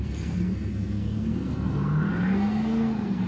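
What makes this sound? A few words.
car engine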